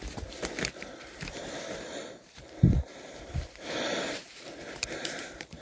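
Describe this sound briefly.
Footsteps pushing through dry conifer brash and fallen twigs, with irregular crackling and snapping.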